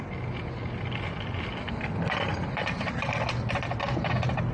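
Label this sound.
skateboard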